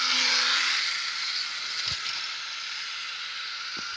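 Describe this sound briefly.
Model CC 40101 electric locomotive running on its track during a motor test.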